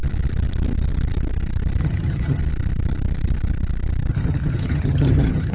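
Wind buffeting a camera microphone on an open boat deck: a loud, steady, unpitched rumble.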